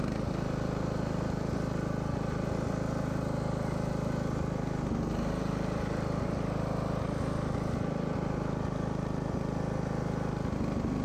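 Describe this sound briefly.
Riding lawn mower's engine running steadily as the mower is driven, while the engine pours out white smoke, a sign that it is failing.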